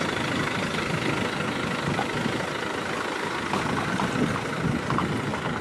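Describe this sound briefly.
Isuzu Trooper 4x4's engine running steadily at low revs, with a few faint clicks.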